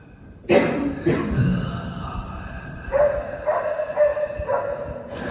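Solo female voice in an experimental vocal improvisation, amplified through a microphone: a sudden loud animal-like cry about half a second in, then a held, pulsing tone from about the middle to near the end.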